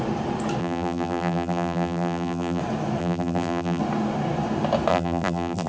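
Water lapping and light splashing as a plastic scoop is moved about in a plastic basin of water, with a few short sharp taps near the end, over a steady background hum.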